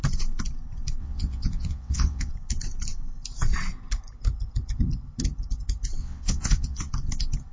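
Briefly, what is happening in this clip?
Laptop keyboard typing.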